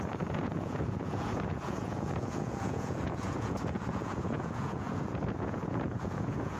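Loud, steady wind buffeting on the phone's microphone, a rumbling noise with no pitch to it.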